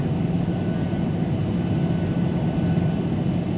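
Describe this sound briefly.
Steady in-flight cabin noise of a jet airliner heard from a window seat over the wing: the constant sound of the turbofan engines and rushing air, heaviest in the low end, with a steady low hum and faint steady high tones.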